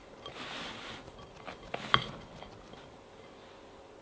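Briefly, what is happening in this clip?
Spatula folding sponge-cake batter in a glass mixing bowl: soft swishes of the batter with several sharp clicks of the spatula against the glass.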